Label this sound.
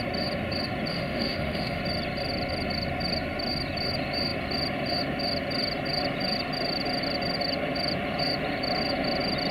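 crickets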